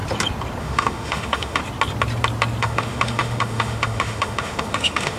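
Quick, even clicking, about five clicks a second, from about a second in to near the end, as the screws holding a wooden whirligig's barrel organ in place are undone.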